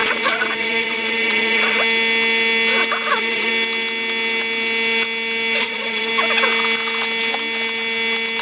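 A steady buzzing hum with several overtones, with a few short, faint chirps that rise and fall.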